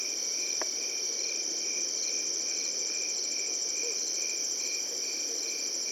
The Funny Farm, Meaford, ON, Canada - Late night summer insects
Crickets and grasshoppers in the wheat fields. Telinga stereo parabolic mic with Tascam DR-680mkII recorder.